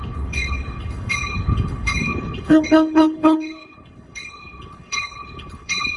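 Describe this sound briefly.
Amtrak Pacific Surfliner train departing.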